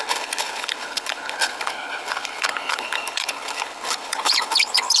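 Clothes and small items being handled and moved while drawers are emptied: scattered light clicks and rustles, with a quick run of short high squeaks near the end.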